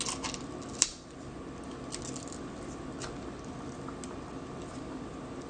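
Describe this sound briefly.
A thin pry tool scraping and picking along the edge of an iPad's aluminium frame, working off adhesive residue: scattered small scrapes and clicks with a few sharper ticks, over a steady faint hum.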